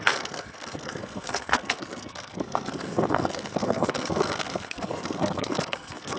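Mountain bike ridden fast over a dirt forest singletrack: a steady rumble of knobby tyres on the trail, with frequent sharp rattles and knocks as the bike jolts over bumps and roots, busiest a little past the middle.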